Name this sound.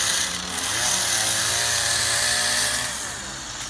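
chainsaw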